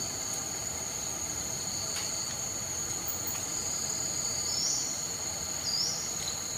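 Steady high-pitched insect chorus of two sustained tones, with a couple of short rising calls about four and a half and five and a half seconds in.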